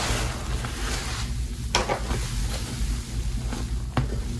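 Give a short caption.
Soap-soaked sponge and fingers squeezed and pressed into thick suds: a series of wet, squelching squishes of lather at an uneven pace, with a few sharp crackles.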